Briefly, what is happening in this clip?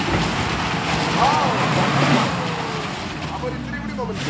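Mitsubishi Pajero engine revving up and down under load as the 4x4 climbs through deep mud, with the pitch rising and falling several times. Voices of onlookers are heard.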